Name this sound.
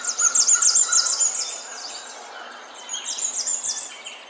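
bird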